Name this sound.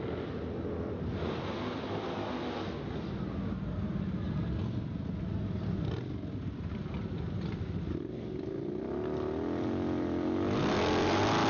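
motorcycle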